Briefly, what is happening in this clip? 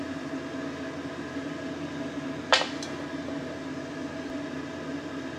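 Kitchen work over a steady low hum: a few sharp clinks of pot and utensils and two louder knocks.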